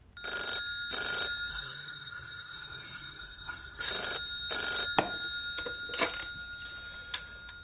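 Old desk telephone bell ringing in two double rings, each ring trailing off, followed by a few short clicks near the end.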